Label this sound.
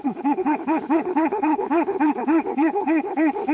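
human voice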